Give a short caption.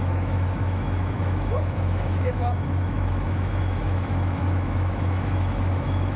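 A motor engine running steadily with a loud, low drone.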